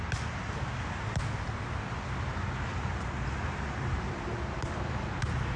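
A volleyball being struck during play: four sharp smacks, the second about half a second in and the loudest, then two more close together near the end, over a steady background din.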